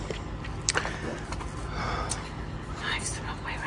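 A kitchen knife cutting red pepper on a ceramic plate: a few light clicks of the blade against the plate.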